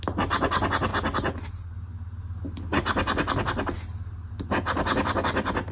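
Scratch-off coating being scraped from an instant lottery scratch ticket in quick rubbing strokes, in three bursts with short pauses between.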